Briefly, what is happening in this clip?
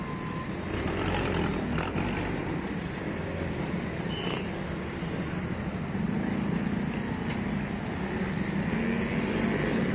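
Steady street traffic noise from vehicle engines running and passing, with people's voices mixed in.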